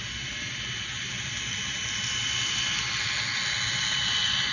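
N scale model train running on sectional track: a steady small-motor whir with a thin high whine, growing louder as the train approaches and dropping off near the end as it passes.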